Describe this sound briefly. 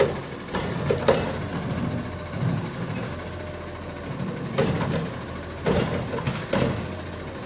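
Automated side-loader garbage truck running with a steady low engine drone, over a string of irregular metallic clanks and bangs from the truck as it works.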